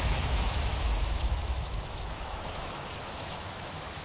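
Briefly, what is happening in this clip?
Water pouring and rushing into a glass jar, starting suddenly and loud with a deep rumble under it.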